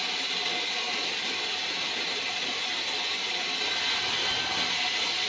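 Vertical band sawmill running and sawing pine: a loud, steady machine whir with a constant high whine from the blade.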